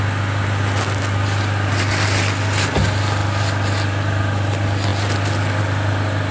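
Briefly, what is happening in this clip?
Diesel engine of a Ponsse Ergo forest harvester idling steadily while the machine stands still, with a few light clicks.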